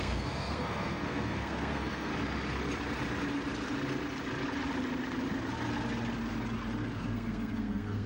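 Diesel engine of a small railcar running at low speed, a steady drone whose note shifts slightly partway through.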